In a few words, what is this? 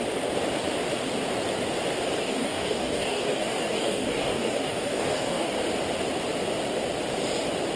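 river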